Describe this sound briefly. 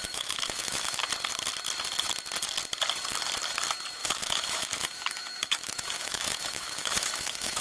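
Rustling and many small irregular clicks of wire bundles and plastic wire-management clips being handled and pulled inside a receiver chassis.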